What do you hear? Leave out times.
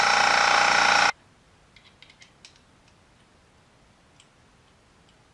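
Makita portable air compressor's motor and pump running steadily.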